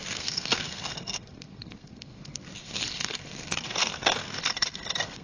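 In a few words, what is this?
crust crackling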